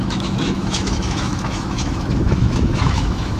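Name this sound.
wind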